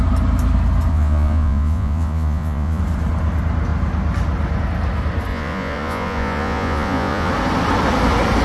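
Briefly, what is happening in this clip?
A motor vehicle passing by.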